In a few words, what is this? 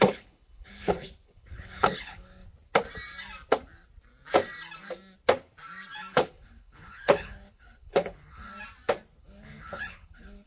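chopping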